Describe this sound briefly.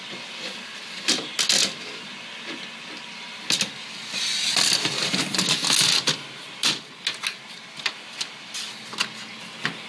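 Irregular clicks, taps and rustles of a plastic pet enclosure being handled.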